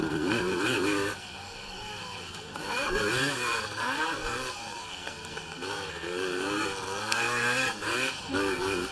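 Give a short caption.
Racing ATV engine revving hard and dropping back again and again as the rider works the throttle through the track.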